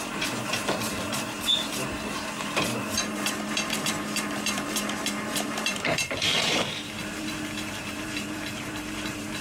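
Film editing table running: a steady motor hum under many irregular clicks and knocks from the mechanism and its controls. About five and a half seconds in comes a brief rushing whir, after which the hum steadies with fewer clicks.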